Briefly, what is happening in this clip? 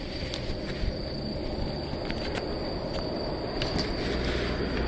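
Night insects trilling, one steady high tone that holds throughout.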